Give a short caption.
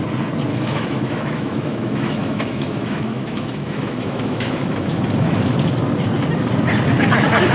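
Steady drone of airliner engines heard inside the cabin, with the rough, rattling rumble of a plane in turbulence.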